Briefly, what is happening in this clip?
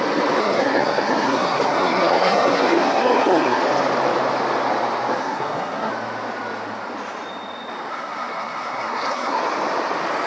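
Lorries driving past on a main road: diesel engines and tyre noise swelling and fading, in several short clips joined by sudden cuts.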